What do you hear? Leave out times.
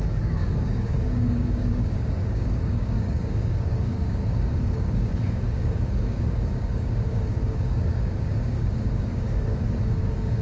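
Steady low rumble inside the cabin of an Airbus A320neo on the ground, the aircraft's machinery and cabin air running at a constant level with a few faint steady tones above it.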